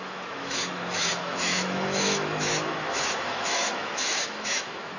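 Aerosol brake cleaner sprayed onto a disc brake caliper in about nine short hissing bursts, roughly two a second, to wash off leftover brake fluid.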